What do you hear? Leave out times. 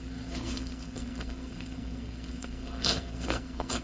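Close-miked mukbang eating of chicken hamonado (braised chicken leg) and rice: irregular wet mouth clicks and smacks from chewing and biting, with one longer smack late on, over a steady low hum.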